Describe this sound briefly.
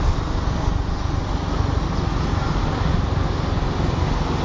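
Steady vehicle ride noise: an engine running under heavy wind rumble on the microphone, with traffic around.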